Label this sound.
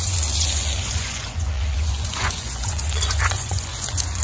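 hose spray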